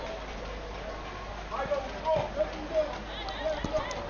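Football ground ambience with scattered high-pitched shouts and calls from players and spectators, getting busier about halfway through, and a single sharp knock near the end.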